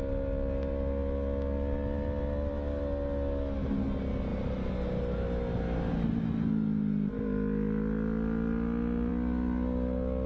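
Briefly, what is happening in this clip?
Yamaha YZF-R3's parallel-twin engine running under way.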